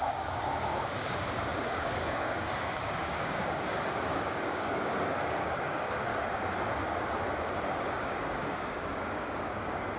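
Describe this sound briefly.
Boeing 747 jet engines going by.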